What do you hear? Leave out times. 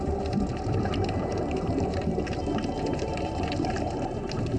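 Underwater recording of scuba divers' exhaled bubbles and regulators: a steady, muffled bubbling rumble with scattered faint clicks.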